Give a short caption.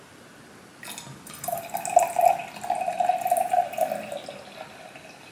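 Light beer poured from a glass bottle into a glass.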